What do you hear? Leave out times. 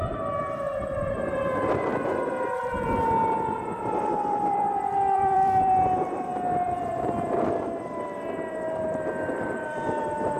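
Federal Signal 2001-SRNB rotating electromechanical siren sounding a steady tone, its loudness swelling and fading as the horn turns.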